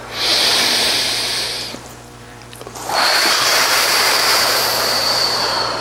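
Deep breathing: a soft inhale through the nose lasting about a second and a half, a short pause, then a longer, stronger exhale blown out through the mouth with a faint whistling note, fading away near the end.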